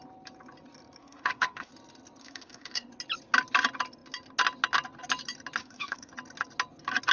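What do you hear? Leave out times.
Irregular metallic clicks and clinks of a wrench working the housing bolts between the electric motor and the Boston worm gearbox, breaking them loose. Some clicks come in quick runs.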